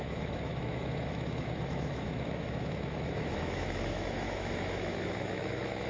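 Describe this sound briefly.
Aeroprakt A22 Foxbat light aircraft's engine and propeller idling on the ground, a steady low running note. A quieter stretch with a thin steady whine comes first.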